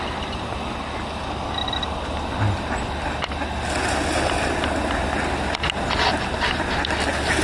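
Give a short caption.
Mallard ducks quacking.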